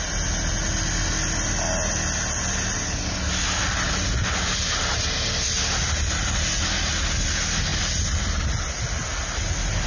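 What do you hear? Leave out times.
Air-fed paint spray gun hissing as it sprays paint, breaking off briefly a few times, over a steady low hum.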